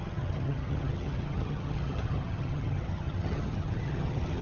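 Steady low rumble of road traffic, loud and unbroken.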